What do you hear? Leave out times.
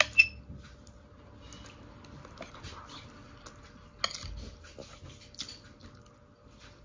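Metal spoon scraping and clinking against a plate.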